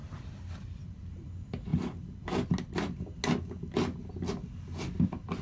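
Irregular small clicks and taps of hand tools and hardware being handled while a plastic ledge shelf is refitted to drywall with a screwdriver and wall anchors. It is quiet at first, with a run of clicks starting about one and a half seconds in and the sharpest tap near the end.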